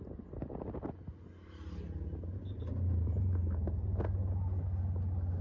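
Road noise from inside a moving vehicle: choppy wind buffeting on the microphone. About one and a half seconds in, a low engine drone swells and then holds steady and loud.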